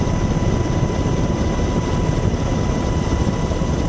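Helicopter noise heard from on board: a loud, steady rumble of rotor and turbine with a steady high whine over it, cut off suddenly near the end.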